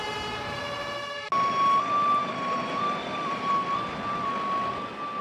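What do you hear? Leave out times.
Emergency-vehicle two-tone siren (German Martinshorn), its pitch alternating back and forth between two notes.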